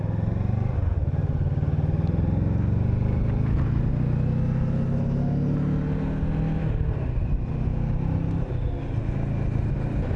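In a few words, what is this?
motorcycle engine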